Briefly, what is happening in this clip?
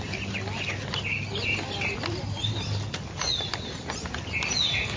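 Birds in the trees chirping, with many short, high, repeated calls and trills.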